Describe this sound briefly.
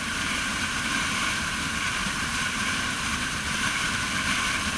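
Steady riding noise of a motorbike under way: wind rush and engine drone.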